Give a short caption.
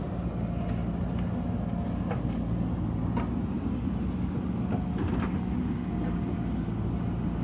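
JCB 3DX backhoe loader's diesel engine running steadily as the backhoe digs, with a faint higher whine that comes and goes and a few faint knocks.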